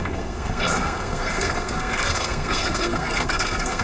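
Single-serve pod coffee maker brewing: a steady hiss of hot water and coffee pouring into the mug starts about a second in and runs on, over a low machine hum.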